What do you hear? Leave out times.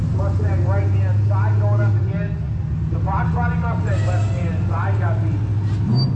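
Coyote Stock drag-racing Mustang with a Ford 5.0 Coyote V8 doing a burnout at the starting line.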